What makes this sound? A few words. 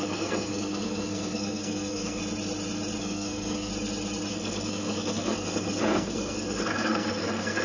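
drill press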